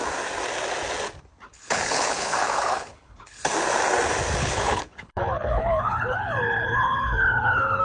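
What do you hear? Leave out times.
Garden hose spray nozzle hissing in four bursts as it sprays water into a plastic kiddie pool. After a sudden cut, dogs howl in several overlapping, wavering howls that rise and fall in pitch, with one long falling howl.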